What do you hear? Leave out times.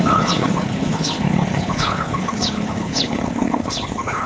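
Outdoor birdsong.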